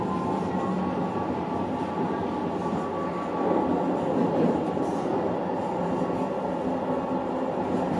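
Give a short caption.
Alstom Citadis low-floor tram running on curved track.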